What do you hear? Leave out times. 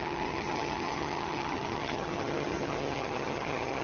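Heavy diesel vehicle engine idling steadily, a continuous low hum.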